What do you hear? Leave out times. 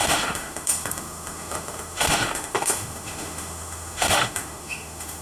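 Table tennis rally against a ball-throwing robot: the ping-pong ball ticking sharply off the table and the bat over and over.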